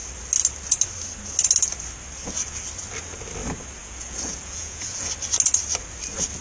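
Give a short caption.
Hand ratchet clicking in several short runs of quick clicks, with a steady low hum underneath.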